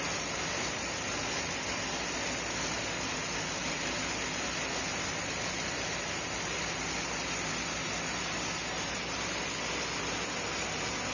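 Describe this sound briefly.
Mahindra Novo tractor engine running steadily with its belt-driven machinery turning, a constant mechanical drone that does not change in level.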